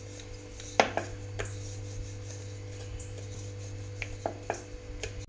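Wooden rolling pin rolling out a small ball of maida dough on a wooden board, with scattered light knocks of the pin on the board, the sharpest about a second in. A steady low hum runs underneath.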